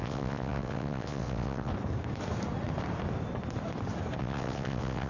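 Aerial fireworks shells bursting in a big display: many sharp bangs and crackles at an irregular pace over a continuous low rumble.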